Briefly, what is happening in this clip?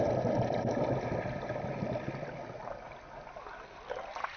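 Churning water and streams of bubbles heard from under water, muffled and dense.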